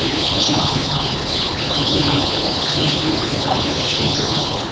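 Ambient chatter of many small birds chirping continuously, over faint distant human voices and a low steady hum.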